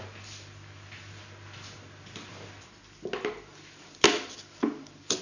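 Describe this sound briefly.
Plastic parts of a baking shaker knocking and clicking as its clear beaker and black baking mould are handled and set down on a stainless steel worktop.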